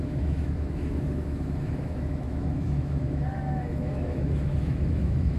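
Tour boat's motor running steadily under the rush of churning river water and a nearby waterfall.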